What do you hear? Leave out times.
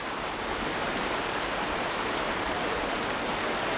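Steady rushing and sloshing of street floodwater, an even hiss.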